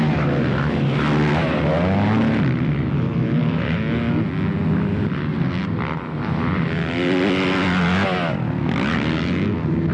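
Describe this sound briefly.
Motocross dirt bike engines revving hard as several riders race past on the track. The pitch climbs and drops again and again as they accelerate, shift and back off for the jumps and turns.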